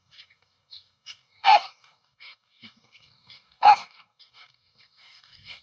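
A dog barking: two single short barks about two seconds apart.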